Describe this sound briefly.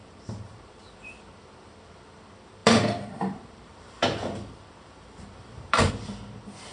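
Scattered knocks and clatters of kitchen things being handled and set down.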